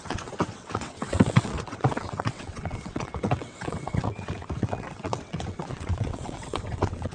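Hooves of shod Criollo horses clip-clopping in an uneven, overlapping rhythm as they move along a trail.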